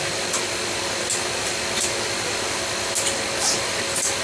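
Irregular light clicks and taps of a small model railway locomotive being pushed and wiggled on a stretch of test track, about seven in all, over a steady background hum. The loco's motor only runs in fits, which the owner suspects could be its pickups not making contact.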